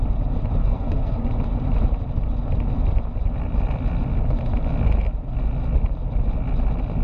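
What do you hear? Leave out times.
Motorbike riding at speed: steady engine and road noise mixed with wind rushing over the action camera's microphone.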